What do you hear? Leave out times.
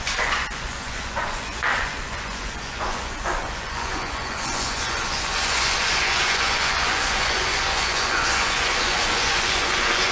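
A few knocks and clatters.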